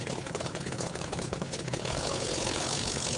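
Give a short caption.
A small dragster's engine idling steadily.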